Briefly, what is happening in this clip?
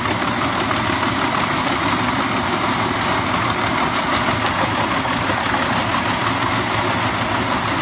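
Engine of a large wood chipper running steadily, a continuous even drone with no distinct strikes or bursts.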